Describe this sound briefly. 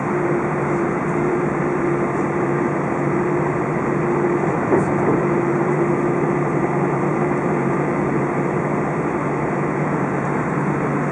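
Steady cabin noise inside an Airbus A320 taxiing on the ground: the engines at idle and the cabin air run as an even rush.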